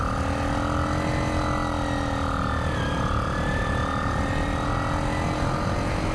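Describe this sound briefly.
Small 49cc motorized-bicycle engine running under the rider, heard from on the bike.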